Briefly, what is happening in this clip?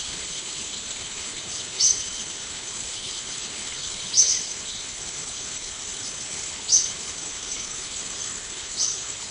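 A steady, high-pitched insect drone runs throughout.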